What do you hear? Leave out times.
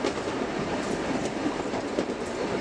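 Locomotive running along the track, heard from the side of the moving engine: a steady rumble and rush with frequent clacks of the wheels over the rail.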